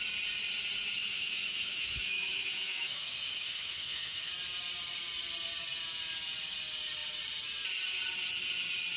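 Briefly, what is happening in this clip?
Mountain bike rear freehub ratchets buzzing loudly as the wheel freewheels.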